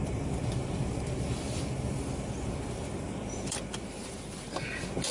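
Car engine running low inside the cabin as the car rolls into a parking space and stops, its rumble dropping away about four seconds in. Two sharp clicks inside the car, one just before the rumble drops and one near the end.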